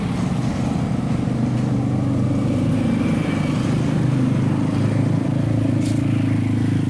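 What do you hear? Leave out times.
A motor vehicle engine running steadily close by, a continuous low hum of road traffic.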